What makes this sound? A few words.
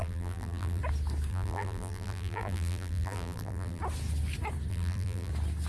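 puppy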